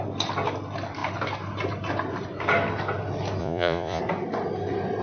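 A dog eating food offered by hand: scattered small crunching clicks, a few a second, over a steady low hum.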